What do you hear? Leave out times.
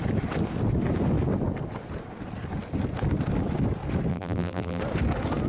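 A mountain bike riding fast down a rough trail: wind buffets the microphone over a low rumble from the tyres, with a constant scatter of small knocks and rattles from the bike.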